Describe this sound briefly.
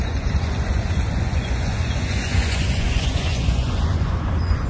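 Outdoor ambience: a steady low rumble with a fainter hiss above it.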